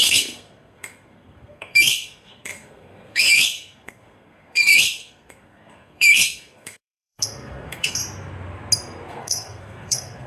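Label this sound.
lovebird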